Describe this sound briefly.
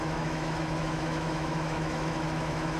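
Milling machine running at 340 rpm with an end mill cutting a 1 mm deep flat in a metal workpiece under hand feed: a steady machine hum with constant cutting noise.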